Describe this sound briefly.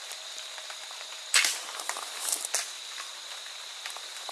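Mechanical slingshot rifle firing.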